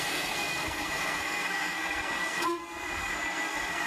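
Steady hiss of steam from a standing LMS Ivatt 2MT tank locomotive, with a thin high ring through it and a single knock about two and a half seconds in.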